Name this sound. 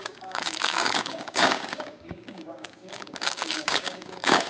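foil wrapper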